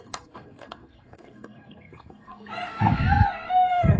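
A rooster crows once, one pitched call of about a second and a half that bends up and down and ends on a long, slightly falling note, near the end. Before it come a few faint crunches of a soda cracker being bitten.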